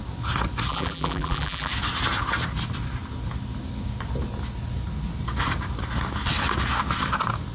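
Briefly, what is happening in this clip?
A small cardboard box handled and turned over in the hands: two spells of dry scraping and rubbing of card against skin.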